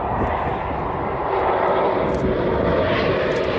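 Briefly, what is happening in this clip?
Boeing 787-8 Dreamliner jet airliner on final approach with its landing gear down.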